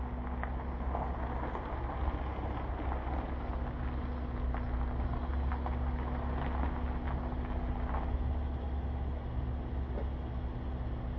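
A car rolls slowly over a gravel driveway to a stop, with its tyres crunching on the gravel over a low engine rumble and a steady hum. The crunching eases off about two-thirds of the way through.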